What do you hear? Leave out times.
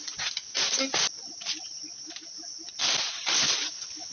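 Dodos, a pole-mounted pruning chisel, striking and cutting through oil palm frond bases.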